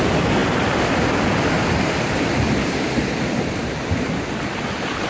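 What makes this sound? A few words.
sea waves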